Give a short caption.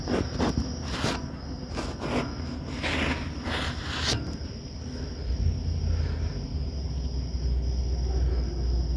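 Handling noise as the camera is moved about under the saw table.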